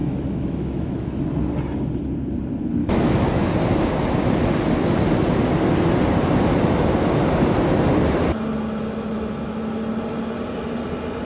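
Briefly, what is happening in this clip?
Wind buffeting the microphone and tyre and road noise from a 4x4 Mercedes Sprinter van driving on snow-covered roads, heard in several clips cut abruptly together.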